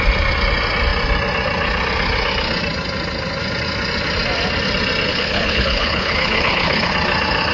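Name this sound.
RC truck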